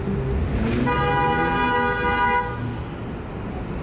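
A vehicle horn sounds one steady blast of almost two seconds, starting about a second in, over the low running of engines and road traffic.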